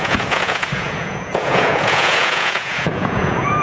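Aerial fireworks bursting: a few sharp bangs with dense crackling between them.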